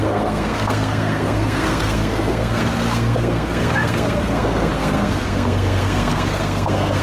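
Floodwater sloshing and splashing around wading legs, over a steady low rumble.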